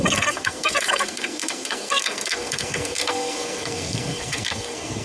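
Ford F-250 tailgate support cable being worked off its metal mounting stud by hand: a scattered run of light metallic clicks and rattles.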